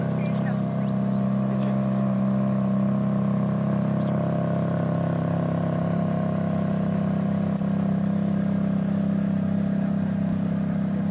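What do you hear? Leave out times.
A vehicle engine droning steadily at an even pitch, with voices over it.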